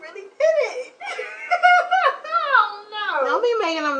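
A woman's high-pitched, wordless, laugh-like vocalizing, drawn out with the pitch sliding up and down, almost without a break.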